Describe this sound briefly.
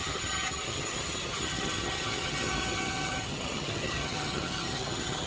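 Compact router running at speed with its steady motor whine, its bit cutting a shallow pocket into pine as it is pushed along a guide jig.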